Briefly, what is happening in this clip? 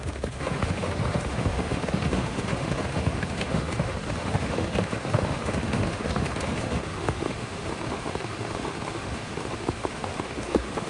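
Heavy rain falling steadily on a nylon dome tent, grass and trees.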